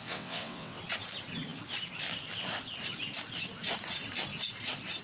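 Dry straw crackling and snapping in irregular clicks as a knife is stabbed into a straw bale to chop a planting hole. An insect trills in the background until about half a second in, with faint bird chirps later.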